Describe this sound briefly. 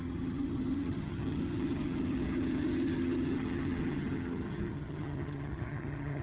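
Fire ladder truck's engine pulling away and accelerating.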